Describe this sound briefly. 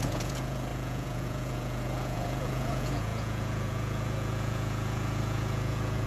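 Honda GX390 single-cylinder petrol engine of a Krpan CV18 log splitter running steadily.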